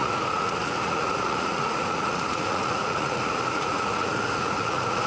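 Row of gas burners firing under a mesh-drum chili roaster while it roasts Hatch chiles: a loud, steady rushing hiss with a steady high tone running through it.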